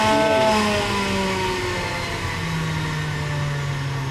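Centrifugal juicer's motor and spinning basket winding down: a whine that falls slowly in pitch and fades.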